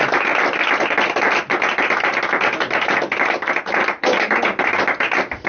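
A small audience claps and applauds with dense, irregular hand claps, which thin out and stop near the end.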